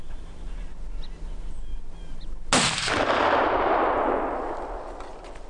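A single gunshot about two and a half seconds in: a sharp crack followed by a long echo trailing off over about three seconds. No clear sound of a hit follows, which the hunters take as a sign the shot may have missed.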